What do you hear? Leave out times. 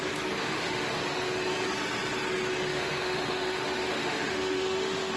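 Hoover Supreme Self-Propelled (Power Drive Supreme) upright vacuum running on carpet with a steady motor whine.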